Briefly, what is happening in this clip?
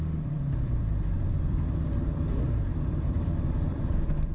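Quadcopter's brushless motors and propellers buzzing loudly and close up, as heard from a camera mounted on the frame. The pitch slides up and down as the throttle changes in flight.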